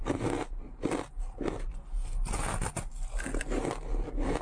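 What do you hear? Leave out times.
Shaved ice being bitten and chewed close to the microphone: a dense, irregular run of loud crunches with no pauses.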